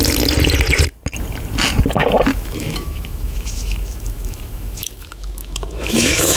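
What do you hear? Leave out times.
Close-miked chewing of freshly made napa cabbage kimchi.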